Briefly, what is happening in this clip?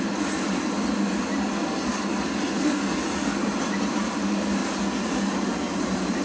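CSX freight train coming through a grade crossing.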